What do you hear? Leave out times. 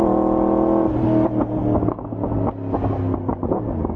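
Yamaha YZF-R1 inline-four engine through an Akrapovic full exhaust system, ridden hard. The revs climb and fall several times as the bike accelerates, shifts and backs off.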